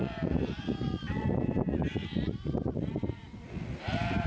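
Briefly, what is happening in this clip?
A flock of sheep bleating, many calls overlapping.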